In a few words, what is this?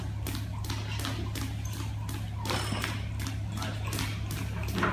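barbell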